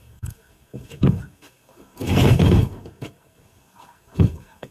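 A few dull thumps and knocks: a sharp one just over a second in, a longer, heavier one around two and a half seconds that is the loudest, and a smaller one a little after four seconds.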